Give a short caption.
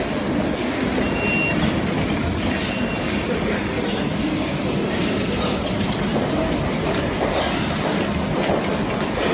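Suburban electric commuter train running on its rails, a steady, even noise of wheels on track.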